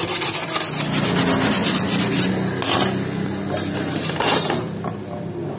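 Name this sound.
sandpaper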